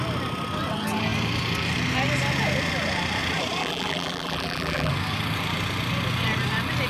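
Several cars' engines running at low speed on a grass field, a steady low hum that swells and eases, with voices chattering underneath.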